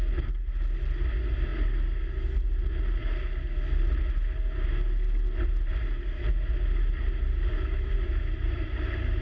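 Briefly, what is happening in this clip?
Boat under way: a steady engine drone and water rushing past, with wind buffeting the microphone.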